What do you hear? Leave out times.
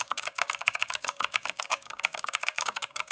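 Steady fast typing on a Royal Kludge RK S108 mechanical keyboard fitted with stock RK Blue clicky switches and round typewriter-style keycaps: a dense, continuous run of sharp key clicks.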